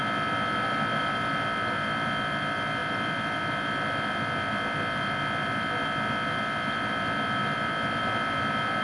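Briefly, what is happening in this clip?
Refrigerator running: a steady hum with a high-pitched whine over it, unchanging throughout.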